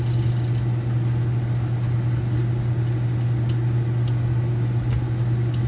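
Steady low hum, with a few faint light ticks from copper stator windings being handled and pulled apart.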